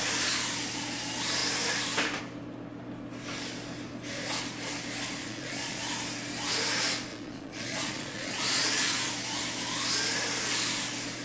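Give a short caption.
1RC Racing 1/18-scale electric RC car lapping a small track.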